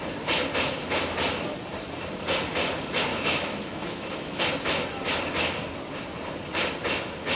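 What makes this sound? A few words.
train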